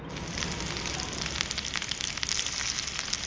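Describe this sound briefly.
Chunks of raw meat sizzling and crackling in a wide pan over a wood fire.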